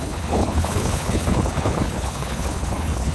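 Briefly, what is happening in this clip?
Wind buffeting the microphone on a boat at sea, over a steady low rumble from the boat and the water.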